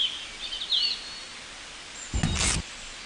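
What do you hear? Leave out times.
A few sharp knocks and clicks as small plastic model parts and wires are handled, with faint bird chirps in the background.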